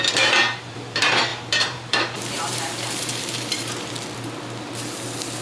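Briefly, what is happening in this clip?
Food sizzling and frying on hot cast-iron sizzle plates.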